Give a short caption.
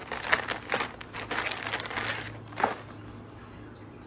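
Plastic packaging crinkling and crackling as it is handled.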